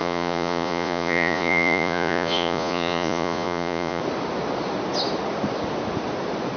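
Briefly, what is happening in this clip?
Steady outdoor background hiss.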